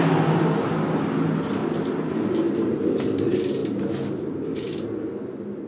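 Socket ratchet clicking in short bursts on its return strokes as a 7 mm hex bit undoes a brake caliper guide-pin bolt. The bursts start about a second in and come four times, over a steady low hum.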